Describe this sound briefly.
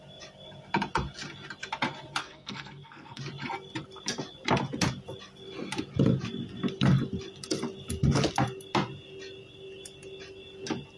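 Irregular clicks, taps and rattles from hands handling wires, connectors and metal parts inside an open inverter as it is reassembled.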